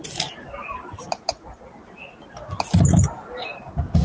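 Typing on a computer keyboard: scattered key clicks, with a louder thump about three seconds in.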